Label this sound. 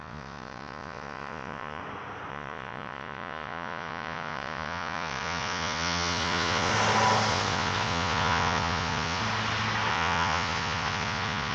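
engine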